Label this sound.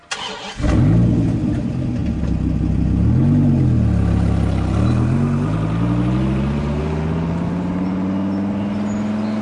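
car engine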